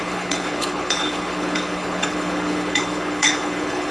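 Metal spoon clinking against a plate while eating: about eight light, irregular clinks, the sharpest about three and a half seconds in, over a steady low hum.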